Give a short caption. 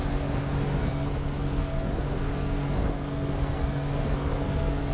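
Outboard motor on a small aluminium boat running at a steady speed, an even hum that holds without change.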